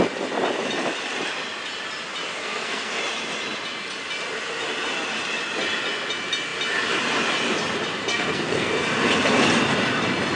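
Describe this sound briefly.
Double-stack intermodal container cars of a freight train rolling past close by.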